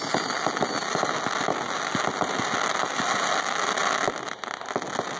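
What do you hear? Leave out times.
Aerial fireworks going off: a dense run of rapid crackling pops over a rushing hiss.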